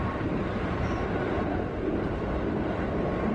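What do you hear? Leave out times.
Keikyu 600 series commuter train running, heard from inside a motor car.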